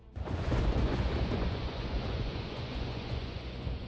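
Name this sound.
rushing noise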